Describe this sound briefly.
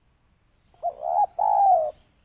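Spotted dove (tekukur) cooing: ten short multi-note phrases.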